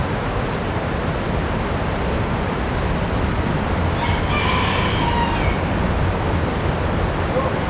Τα Παπάκια, Πινδάρου, Ξάνθη, Ελλάδα - Park Nisaki/ Πάρκο Νησάκι- 11:00
River flow, people talking distant, rooster crowing.
12 May 2020, 11:00